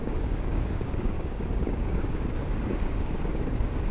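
KTM 390 Adventure's single-cylinder engine and exhaust running steadily at a cruise of about 62 km/h, mixed with wind and road noise: a soothing exhaust note.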